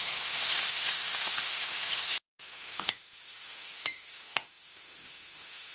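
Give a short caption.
Flour-coated fish fillets frying in hot oil in a frying pan.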